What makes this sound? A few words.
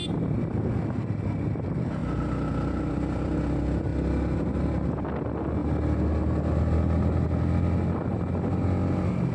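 motorcycle engine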